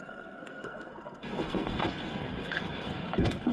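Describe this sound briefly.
Muffled underwater hush with faint clicks.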